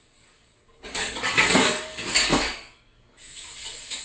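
About a second in, roughly two seconds of loud rustling and clattering from handling close to the microphone. From about three and a half seconds in there is a steady faint hiss.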